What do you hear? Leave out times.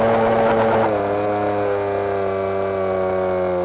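1:5-scale RC buggy's Zenoah two-stroke engine revving up and down over and over under throttle as the buggy is driven hard.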